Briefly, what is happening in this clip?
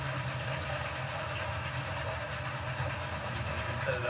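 Steady running noise of a reconstructed Roman water-wheel-powered marble saw, its saw frame driven back and forth just above the marble block and not cutting it. Faint voices can be heard in the background now and then.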